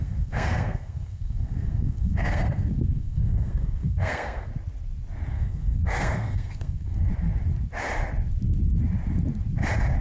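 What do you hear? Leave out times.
A high-altitude mountaineer breathing hard on the final summit ridge of K2 at over 8,600 m, the laboured breathing of climbing in very thin air.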